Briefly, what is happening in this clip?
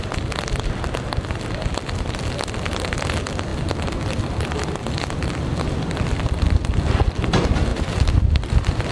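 Wind buffeting the microphone, with rain.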